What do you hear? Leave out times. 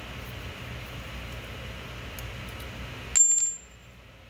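A steel bolt dropped onto a concrete floor.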